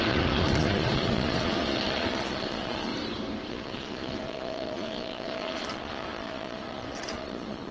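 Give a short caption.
Boeing 777-300ER's GE90 jet engines running at taxi power: a steady rushing hum with a thin steady whine, slowly fading as the airliner turns away.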